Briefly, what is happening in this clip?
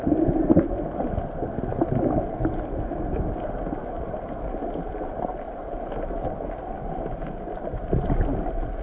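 Muffled underwater rush of moving water picked up by a submerged action camera, dull and low with no clear tones.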